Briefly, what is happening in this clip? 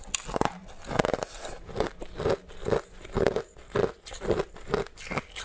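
Crunching and chewing of hard frozen purple ice bars, close to the microphone.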